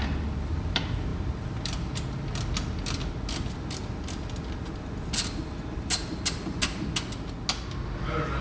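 A run of short, sharp mechanical clicks and light knocks, about two to three a second and irregular, from hand work on a C5 Corvette headlight assembly and its fasteners, with a louder clatter of clicks near the end.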